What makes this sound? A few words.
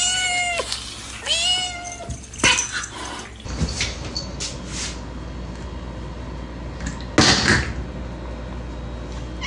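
cat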